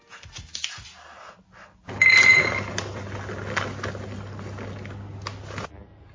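Plastic bag of dried tapioca pearls crinkling, then the hard pearls poured into an enamel mug. About one and a half seconds in there is a sudden loud clatter with a brief ringing tone, followed by rattling over a low hum. It cuts off abruptly about five and a half seconds in.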